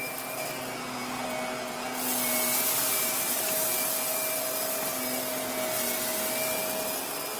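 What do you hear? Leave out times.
Upright bagless vacuum cleaner running on carpet, its motor giving a steady whine over a rushing hiss of air.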